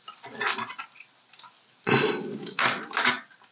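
Several short scrapes and clicks of a plastic A/V cable adapter and its leads being handled and pushed onto the video socket of a bare Commodore 64 circuit board.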